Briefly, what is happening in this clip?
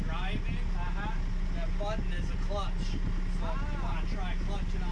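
Kioti RX7320 tractor's diesel engine idling steadily, heard from inside the cab.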